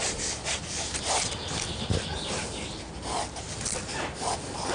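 Pencil lead scratching and rubbing across a paper pad in irregular sketching strokes, with a soft knock about two seconds in.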